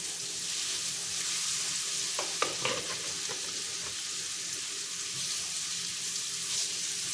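Food sizzling steadily in a hot frying pan on the stove, with a few light clicks about two and a half seconds in.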